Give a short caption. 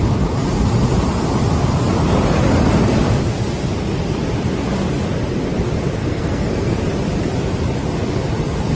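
Ocean surf breaking and washing up a sandy beach.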